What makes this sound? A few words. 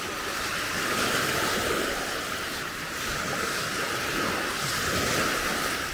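ocean waves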